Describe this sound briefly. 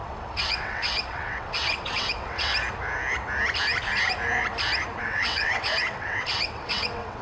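Small birds giving mobbing alarm calls at a perched barn owl.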